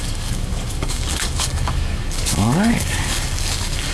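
Small cardboard product box and its plastic packaging being handled and opened by hand: light rustles and clicks, with one sharp click about a third of the way in. Past the middle comes a brief vocal sound from a person.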